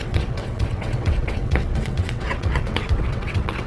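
Foam nail buffer block rubbed back and forth over false nail tips in a quick series of short scratchy strokes, buffing the surface so the dip powder will adhere.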